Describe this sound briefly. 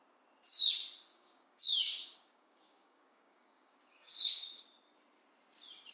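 A bird calling over and over in the tropical forest.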